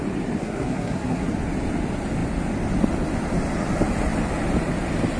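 Ocean surf breaking and washing up the beach, a steady rushing wash, with wind rumbling on the microphone.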